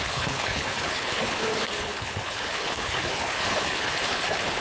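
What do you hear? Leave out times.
Steady rain falling, with scattered drips.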